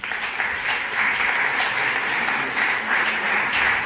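Audience applauding, starting abruptly a moment in and then going on steadily.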